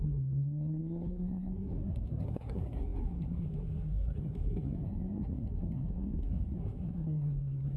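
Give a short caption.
2014 Mitsubishi Lancer Evolution's turbocharged 2.0-litre four-cylinder engine, heard from inside the cabin.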